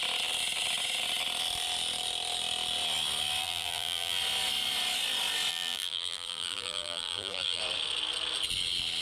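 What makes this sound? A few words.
angle grinder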